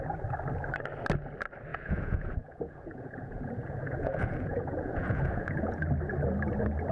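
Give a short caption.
Steady rushing and gurgling water noise picked up underwater by the camera.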